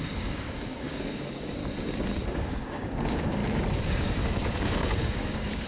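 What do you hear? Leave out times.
Trek Roscoe 9 hardtail mountain bike ridden down dirt and gravel singletrack: knobby tyres rolling over the rough trail, the bike rattling over bumps, with wind rumbling on the microphone.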